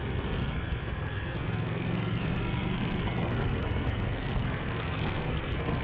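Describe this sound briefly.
Motorcycle engine running at track speed, its pitch climbing and dropping with the throttle, under a loud rush of wind on the onboard microphone.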